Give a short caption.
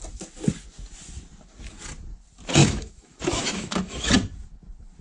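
Cardboard packing inside a bicycle shipping box being pulled and scraped out, in irregular bursts of rubbing and rustling.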